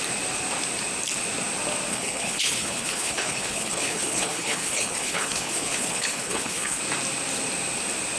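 Close-miked eating sounds: fingers mixing basmati rice into mutton curry on a steel plate, with soft chewing and a scatter of small sharp clicks at uneven intervals, the sharpest about two and a half seconds in.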